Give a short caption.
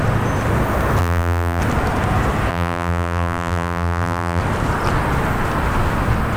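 Steady outdoor background noise: a low rumble under a broad hiss, with a few faint ticks now and then.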